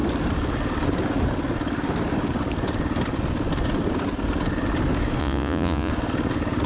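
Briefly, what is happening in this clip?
Dirt bike engine running steadily under way on a rocky dirt trail.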